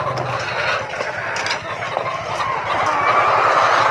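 A flock of 21-week-old laying hens clucking and calling in their cages, a steady busy background of many birds, with one sharp click a little past two seconds in.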